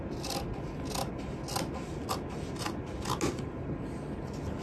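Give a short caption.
Scissors and fabric scraps being handled on a wooden table.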